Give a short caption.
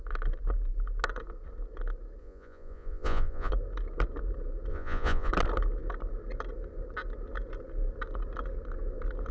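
Riding noise picked up by a bicycle-mounted action camera: wind buffeting the microphone as a steady low rumble, with the camera mount and bike rattling and clicking over the road.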